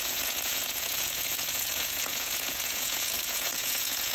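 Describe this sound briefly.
Thick-cut bacon on jalapeño poppers sizzling on a flat-top griddle: a steady frying hiss with scattered pops.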